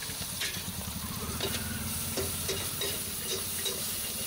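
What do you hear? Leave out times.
Food sizzling in hot oil in a pan while it is stirred, with a spatula scraping the pan now and then. A steady low hum runs underneath.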